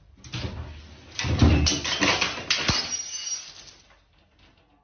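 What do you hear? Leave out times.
A clatter of small hard objects knocking and falling on a hard floor, with a run of sharp clicks and crashes.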